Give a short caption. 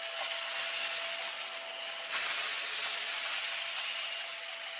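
Hart cordless stick vacuum running with a steady motor whine, its floor head sucking up a thick layer of small cardboard bits off a carpet with a constant crunchy rattle. The sound swells and eases with each pass.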